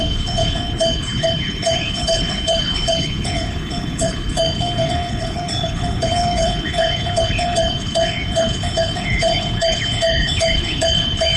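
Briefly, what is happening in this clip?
Birds chirping over a steady low hum.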